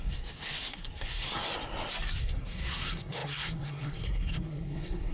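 Rustling and rubbing of fishing tackle being handled close to the microphone, with scattered light clicks.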